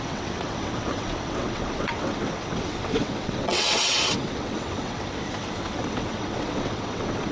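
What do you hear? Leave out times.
Dalgona being made: a wooden chopstick stirring and tapping in a small metal ladle and metal tools clinking, in scattered sharp clicks.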